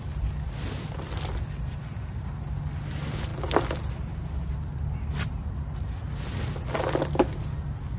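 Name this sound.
landscape fabric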